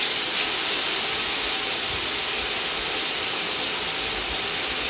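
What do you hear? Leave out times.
Chayote and meat sizzling in a hot wok, stirred with a spatula.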